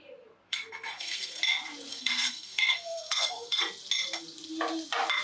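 Chopped ginger and garlic hitting hot oil in a kadai and sizzling loudly, starting suddenly about half a second in, with a spoon scraping and clinking against a plate as the pieces are pushed into the pan.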